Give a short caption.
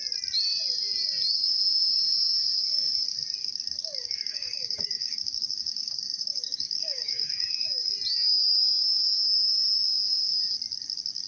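Chorus of wild animals at a pond.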